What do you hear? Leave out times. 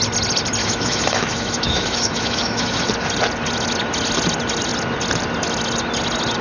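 Nestling American robins begging.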